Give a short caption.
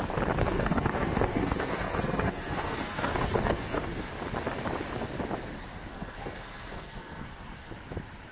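Electric passenger train passing beneath and running away down the line.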